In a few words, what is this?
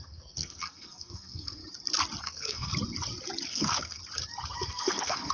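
rooster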